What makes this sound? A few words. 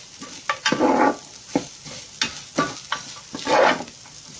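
spatula stirring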